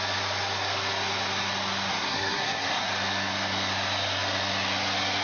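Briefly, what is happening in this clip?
Husqvarna 150BT backpack leaf blower's 50cc two-stroke engine running at high, steady speed, with the rush of air from the blower tube.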